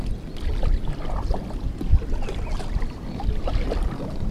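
Kayak moving along on calm water: low water and hull noise with scattered light clicks and knocks from the boat and its gear.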